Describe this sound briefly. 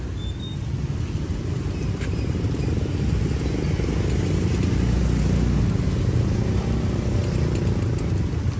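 Street traffic noise: a steady, loud low rumble of passing engines, with a few faint clicks and clatters over it.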